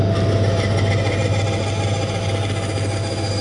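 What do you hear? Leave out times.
A few faint clicks.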